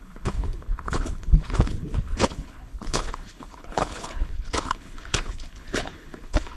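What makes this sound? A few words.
footsteps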